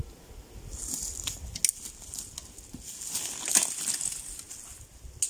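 Footsteps crunching and snapping through dry twigs and undergrowth on a forest floor, with clothing rustling: irregular crackles and soft thumps, loudest about three and a half seconds in.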